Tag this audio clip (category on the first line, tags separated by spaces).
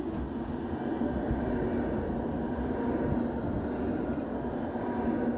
Sound effects > Vehicles
Tampere moderate-speed tram passing-by embedded-track